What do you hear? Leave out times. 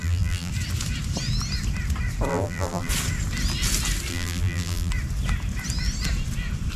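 Backyard chickens giving a few low calls as they scratch and forage, with small wild birds chirping repeatedly over a steady low rumble.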